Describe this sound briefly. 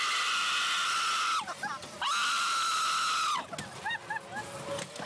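Girls screaming on the Zipper carnival ride: a run of short shrieks and wails.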